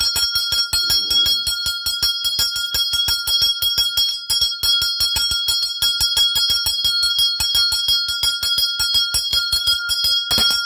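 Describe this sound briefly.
Puja hand bell rung rapidly and without pause.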